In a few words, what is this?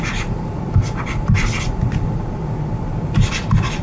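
stylus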